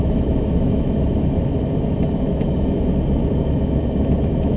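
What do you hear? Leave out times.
Light aircraft's engine and propeller droning steadily in flight, heard inside the cockpit.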